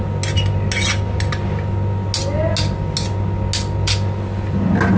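Metal spoon clinking against a metal ladle and the glass baking dish while spooning filling onto stuffed aubergine halves, a dozen or so light clinks at uneven intervals.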